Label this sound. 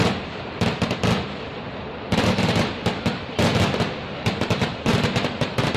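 fireworks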